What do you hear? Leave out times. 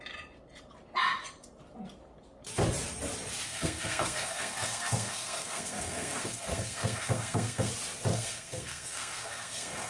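A few faint clinks of chopsticks against a pot.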